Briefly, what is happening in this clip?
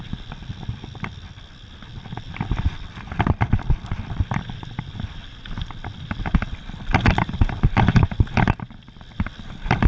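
Mountain bike riding fast down a rough dirt trail: a rumble of tyres on the ground with frequent sharp rattles and knocks from the bike.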